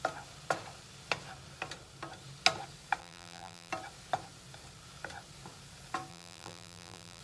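Wooden spoon stirring food in a hot nonstick skillet, knocking against the pan about twice a second, over a faint sizzle. The knocks stop near the end, leaving only the sizzle.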